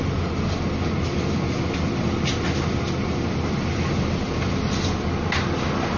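Cabin noise of a MAZ-103 city bus under way: a steady low drone of its engine and running gear, with two short clicks or rattles, about two and a half and five and a half seconds in.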